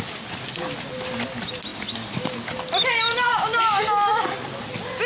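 Hoofbeats of a piebald pony cantering on arena sand, soft dull thuds. About halfway through a high voice calls out for a second or so, and again briefly near the end.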